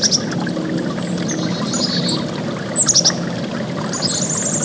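Songbirds chirping over a steady rush of running water, with quick series of high notes at the start and about three seconds in, and a long high trill near the end.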